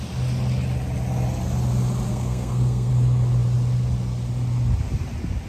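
Street traffic on a snow-covered road: a steady low engine hum that breaks off briefly near the start and stops about five seconds in, with the tyre hiss of a passing vehicle swelling for a couple of seconds.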